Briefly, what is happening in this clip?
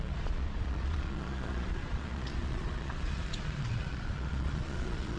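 Steady low rumble of road traffic on a town street, with a few faint light clicks.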